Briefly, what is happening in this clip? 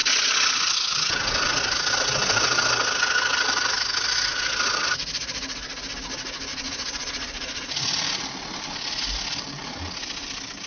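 Sandpaper rubbing by hand on a laminated wooden knife handle, a steady scratchy rubbing.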